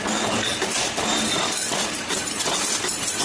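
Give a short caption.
10-ton mechanical power press running, with rapid repeated metal clanks and clinks of the ram stamping parts.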